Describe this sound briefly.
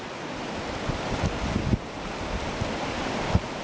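Rushing water of the Firehole River, with wind buffeting the microphone in uneven low thumps.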